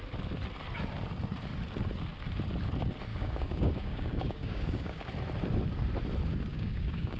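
Wind buffeting a GoPro Hero 7 Black's microphone: a gusty, uneven low rumble that swells and drops throughout.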